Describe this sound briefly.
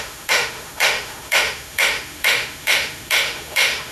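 Small hammer peening over the ends of cut-down quarter-inch soft-steel bolts, used as homemade rivets to fix a wooden handle to a crosscut saw blade.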